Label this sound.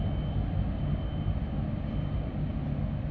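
ship engine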